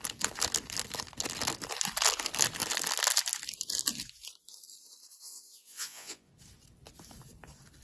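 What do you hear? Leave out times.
Clear plastic toy bag crinkling and being torn open between gloved fingers.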